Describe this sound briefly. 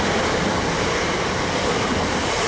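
Electric multiple unit passing close by at speed.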